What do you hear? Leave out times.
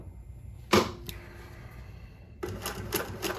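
New-Tech GC-8752-04 twin-needle industrial lockstitch sewing machine, direct-drive motor, stitching denim.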